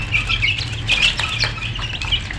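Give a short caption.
A flock of birds chirping densely and without pause over a low steady hum.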